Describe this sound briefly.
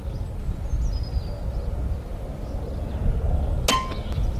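BSA Ultra CLX pre-charged pneumatic air rifle with its supplied silencer firing three shots.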